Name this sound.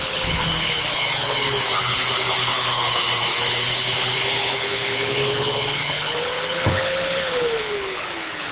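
angle grinder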